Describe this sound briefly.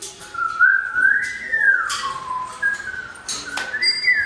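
A tune whistled in several phrases that glide up and down in pitch, with short gaps between them and a few sharp clicks.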